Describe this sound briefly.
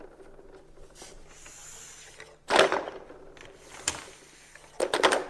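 Yellow plastic stud backers, Stud Boy Superlite Pro Series Double+, being dropped one after another into a bucket of warm soapy water to soak.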